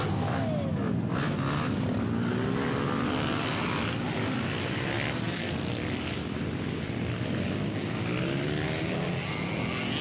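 Several enduro dirt bikes revving and pulling away one after another, engine pitch rising and falling over the steady din of other motorcycles running.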